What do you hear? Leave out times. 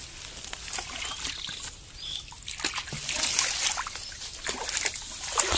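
Shallow muddy water splashing and sloshing in irregular bursts as a child wades through it and snatches at fish by hand, with fish thrashing at the surface.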